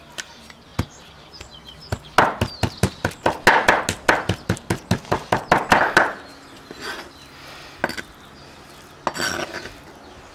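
Meat cleaver chopping raw chicken on a wooden cutting board, mincing it: a fast run of sharp knocks, about five a second, from about two seconds in to about seven, with a few single chops before and after.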